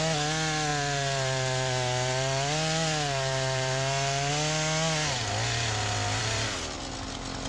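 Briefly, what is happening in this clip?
Husqvarna 435 two-stroke chainsaw cutting firewood logs at full throttle, its pitch sagging and recovering as the chain bites.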